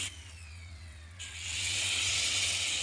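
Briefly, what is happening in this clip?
Pressure washer jet spraying onto a pickup's painted door and window glass with a loud hiss.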